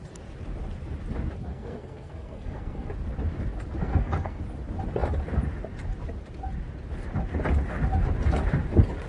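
Inside the cab of a Toyota Tacoma 4x4 crawling over a rocky dirt trail: a low, steady rumble of the truck and its tyres on the rough ground, with scattered knocks and rattles as it bounces over rocks and one sharp thump about nine seconds in.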